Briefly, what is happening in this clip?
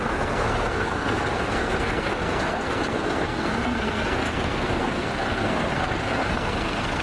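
Engines of vintage lorries and vans running at low speed as they drive slowly past.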